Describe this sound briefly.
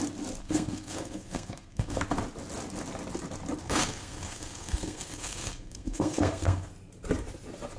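Thin plastic wrapping crinkling and a cardboard box rustling as a coffee maker is lifted out of its packaging.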